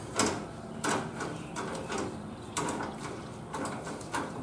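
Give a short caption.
Light, scattered metallic clicks and knocks of hands working a wing nut loose on a walk-behind mower's drive-belt tensioner.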